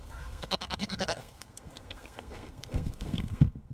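A goat bleating once, a quavering, rapidly pulsing bleat about a second long, starting about half a second in. Near the end come a few low thumps, the loudest just before the sound cuts off suddenly.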